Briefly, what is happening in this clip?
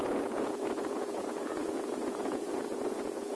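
A motorboat's engine running steadily as the boat cruises along, a constant hum with rushing noise over it.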